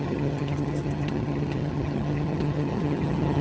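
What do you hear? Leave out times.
Steady low rumble of a car driving along a street, heard from inside the cabin, with a few faint clicks.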